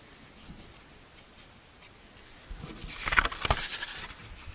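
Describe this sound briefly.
Hands handling strips of sari silk and a paper tag card on a wooden tabletop while knotting the fabric through the card's holes.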